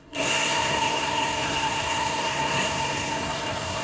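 A 775 DC hobby motor driving a belt-driven drill spindle with a 3 mm drill starts about a third of a second in. It then runs at a steady speed on 16 volts, with an even whine.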